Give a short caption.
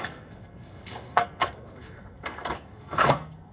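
Irregular clanks and knocks of metal parts being handled and fitted while a Shopsmith is set up for lathe turning.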